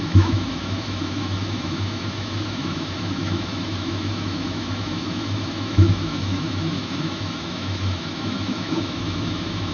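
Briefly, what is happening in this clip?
Flsun V400 delta 3D printer running a print: a steady mechanical hum from its motors and fans.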